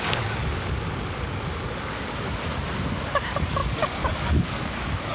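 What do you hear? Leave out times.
Ocean surf breaking and washing up the sand, with wind buffeting the microphone.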